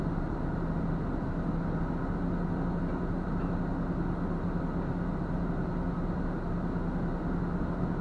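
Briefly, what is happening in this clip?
Diesel engine idling steadily with an even low hum, heard from inside a truck cab.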